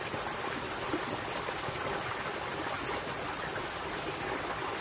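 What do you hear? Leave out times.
Water flowing in a small irrigation ditch, a steady rushing that holds even throughout.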